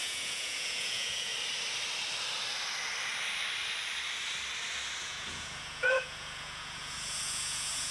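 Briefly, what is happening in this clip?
A narrow-gauge Bagnall-type steam locomotive standing with steam up, steam hissing steadily.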